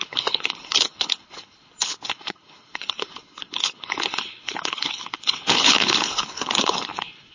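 Clear plastic packaging bag crinkling and crackling as a hand rummages through it and takes out a toy, in irregular bursts that are busiest about five and a half seconds in and stop shortly before the end.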